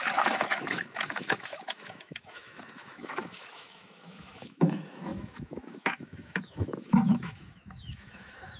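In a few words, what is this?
water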